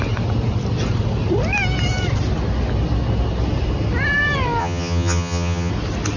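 Black-and-white tuxedo cat meowing twice: a call that rises steeply about a second in, then a shorter, arched meow that falls away about four seconds in. A few sharp clicks follow near the end.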